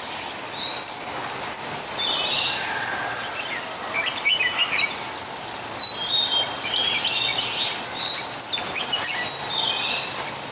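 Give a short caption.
Red-whiskered bulbuls singing.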